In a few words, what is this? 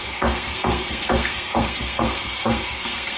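knife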